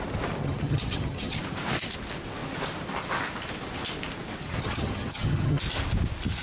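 Ratchet strap being tightened by hand: irregular sharp clicks of the ratchet mechanism, often two or three close together, with a few dull knocks against the wood near the end.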